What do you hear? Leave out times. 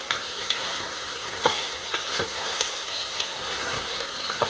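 Lamb pieces and onions sizzling as they fry in a large pot, stirred with a wooden spoon.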